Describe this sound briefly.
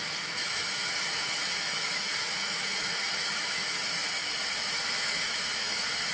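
Steady hiss of analogue TV static from a 1977 Kriesler 660/55 colour television's speakers. The set is tuned to a channel whose analogue transmitter has gone off air, so it receives no signal.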